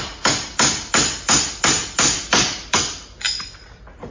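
Hand hammer striking metal nine times in a steady rhythm, about three blows a second, then one lighter tap: driving the bolt through the Club Car DS front leaf spring eye and its tight new bushing.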